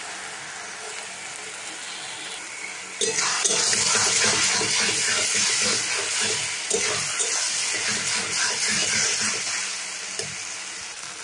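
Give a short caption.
Onions and ginger-garlic paste frying in hot oil in a karahi, sizzling steadily while a spatula stirs and scrapes, with a few knocks against the pan.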